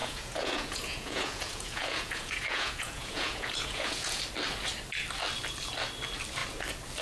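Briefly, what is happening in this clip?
A person eating rice and egg masala by hand, close to the microphone: irregular chewing and wet mouth smacks mixed with the soft clicks of fingers working the food on a metal plate.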